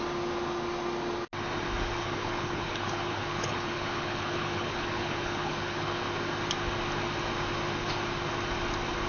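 Charcoal fire burning hot in a kamado grill: a steady rushing noise under a faint hum, with a couple of small crackles.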